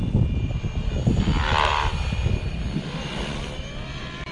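Fly Wing FW450 V2 RC helicopter, powered by a 3S LiPo, flying: a steady electric motor and rotor whine with a buzzing blade chop that swells about one and a half seconds in as it passes closer, over a constant low rumble.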